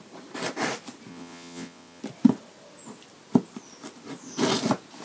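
Big scissors working at a taped cardboard box, which won't open easily: irregular sharp clicks and knocks, short bursts of scraping and rustling, and a few faint high squeaks about halfway through.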